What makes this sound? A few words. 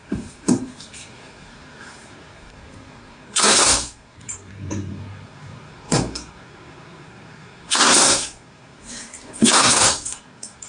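nail gun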